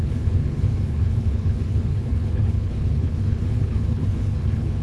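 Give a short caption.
Concrete mixer truck's diesel engine running steadily, heard from inside the cab as a low, even rumble.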